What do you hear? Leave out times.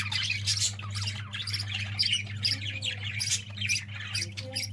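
A colony of budgerigars chattering and chirping, many short warbling calls overlapping without pause, over a steady low hum.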